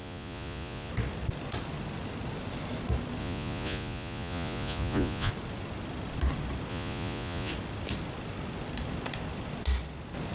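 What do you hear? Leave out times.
Lego Technic plastic parts being pressed together by hand, each joint snapping home with a sharp click.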